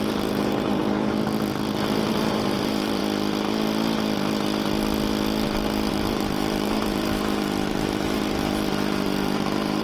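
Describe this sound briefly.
OS-91 four-stroke glow engine on a giant control-line model plane, swinging a 14-inch propeller, running loudly.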